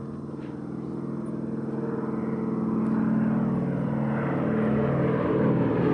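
Vintage piston-engined propeller planes flying overhead: a steady engine drone that grows louder over the first few seconds, then holds.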